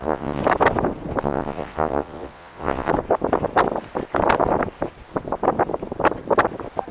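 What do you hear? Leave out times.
Wind buffeting the camera microphone in uneven gusts, with crackling bursts.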